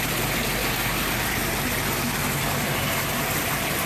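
Steady rushing of water in a large aquarium tank, with a low hum beneath it.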